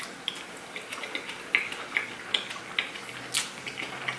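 Close-miked eating: a person biting into and chewing a taco, with irregular small clicks and smacks of the mouth and food.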